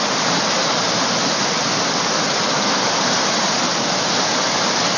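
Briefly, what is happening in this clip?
River rapids: fast, muddy water rushing and churning white over rocks, a steady, unbroken rush of water.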